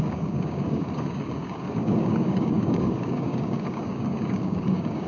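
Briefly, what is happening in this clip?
Rolling thunder over steady heavy rain.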